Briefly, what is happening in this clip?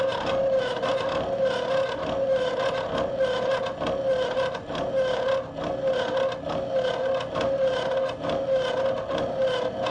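Milling machine's 3/16-inch milling cutter cutting a tooth slot into hard 4140 steel at a slow feed.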